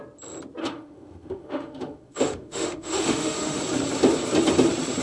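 Small motor of a handheld power screwdriver whirring in short bursts, then running steadily from about two and a half seconds in as it drives screws in the furnace.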